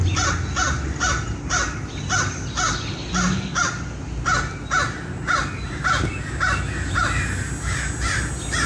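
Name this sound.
dog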